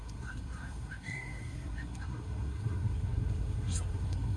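Chevrolet pickup truck's engine and tyres droning as heard inside the cab while driving, a steady low rumble that grows louder about two and a half seconds in.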